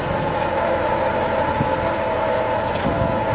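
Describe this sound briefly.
Massey Ferguson 385 tractor's diesel engine running under load with a steady wavering whine while its rear-mounted crane works a clamshell bucket.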